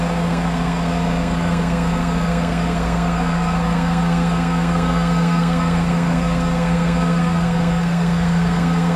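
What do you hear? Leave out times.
Case IH 2388 combine's diesel engine running steadily as the machine moves slowly: a steady low drone with fainter higher tones that come and go.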